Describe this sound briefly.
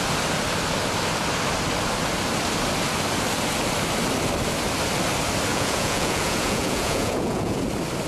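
Steady rush of a fast mountain river tumbling over rocks and small cascades: an even, unbroken noise of white water.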